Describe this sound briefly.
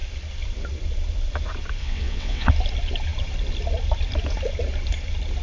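Underwater pool sound picked up by a submerged camera.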